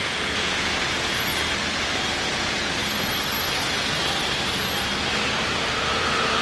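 Steady city street traffic: vehicles running along the road, with a low steady engine hum underneath.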